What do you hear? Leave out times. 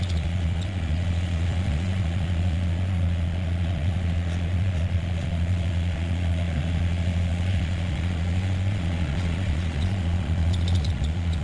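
Jeep engine running steadily under way, with a constant low hum heard from inside the cabin. A few brief rattles sound as it travels over the rough forest track.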